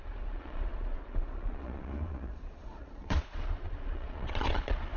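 Fireworks display: one sharp bang about three seconds in, then a quick cluster of three or four bangs near the end, over a steady low rumble.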